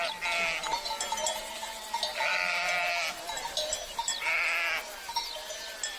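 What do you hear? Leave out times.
Goat bells tinkling steadily throughout a moving herd of goats, with goats bleating on and off.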